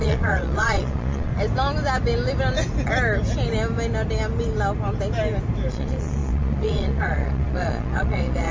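A steady low road rumble of a car driving, heard from inside the cabin, with a voice going on over it most of the time.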